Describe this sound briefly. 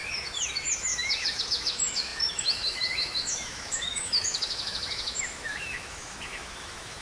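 Small rocky waterfall with a steady rush of water.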